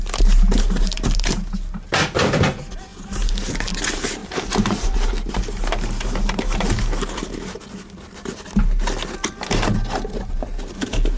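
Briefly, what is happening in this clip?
Cardboard trading-card boxes and their packaging being handled and opened: irregular crinkling, rustling and tearing.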